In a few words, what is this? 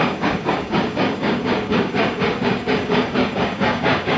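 steam locomotive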